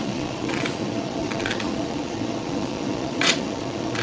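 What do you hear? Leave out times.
Desktop PC's steady fan hum with about a dozen irregular sharp clicks.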